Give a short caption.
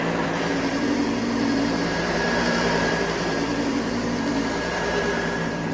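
Hoover Junior Exclusive U1206 upright vacuum cleaner switched on.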